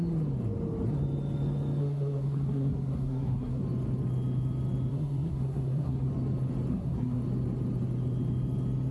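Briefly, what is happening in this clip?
Kawasaki Z900 inline-four engine under way.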